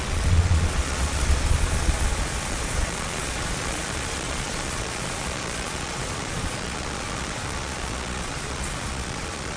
Soundscapes > Nature
Recorded with an iPhone XR.